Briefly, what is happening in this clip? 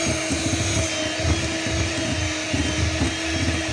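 Electric hand mixer running steadily, a motor whine over the churning and rattling of its beaters as they work flour into creamed butter and icing sugar to make cookie dough in a glass bowl.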